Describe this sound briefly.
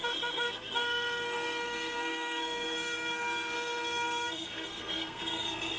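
Vehicle horns honking over one another: short repeated toots.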